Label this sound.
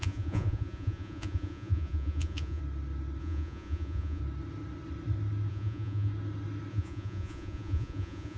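mechanical hum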